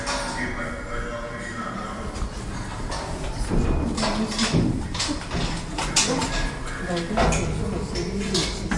former nuclear missile silos, Lithuania
Cold War Museum. in the nuclear missile silos